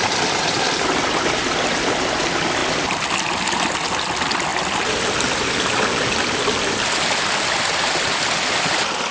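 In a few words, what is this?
stream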